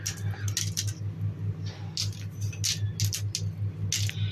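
Sesame seeds sprinkled by hand onto poğaça dough on a parchment-lined baking tray: light, irregular ticks and rustles of seeds landing, over a steady low hum.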